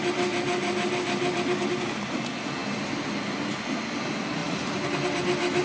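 Tiertime UP Plus 2 3D printer running a print with its hatch speed raised to 100 mm/s: the stepper motors whine in steady tones with a fast, even pulsing as the head moves. The whine fades for a few seconds in the middle, then comes back.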